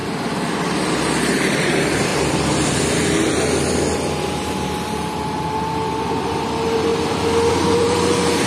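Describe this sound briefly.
Diesel cargo trucks driving past on a road one after another, engines running over tyre noise.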